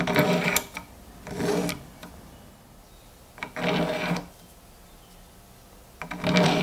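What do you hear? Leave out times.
Spacer rings being slid by hand onto a threaded metal rod and pushed together in a stack: about a dozen short bursts of clicking and rubbing, with pauses between them.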